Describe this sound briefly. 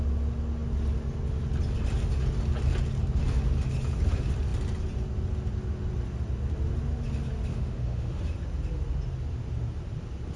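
Inside a 2005 New Flyer D40LF city bus, its Cummins ISL diesel and Allison B400R automatic transmission pulling the bus along.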